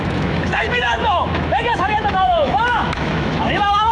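Men shouting at one another on a football pitch over a steady low rumble of outdoor background noise.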